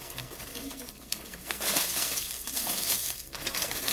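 White corn tortilla chips shaken out of a crinkling plastic chip bag, rattling and sliding into a glass baking dish in irregular bursts.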